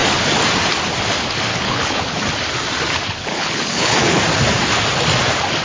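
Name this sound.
bow wave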